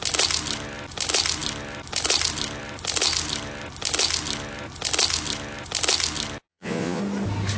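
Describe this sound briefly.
Slime being squeezed and pressed by hand: wet squishing with crackly pops and clicks, in several short stretches broken off suddenly.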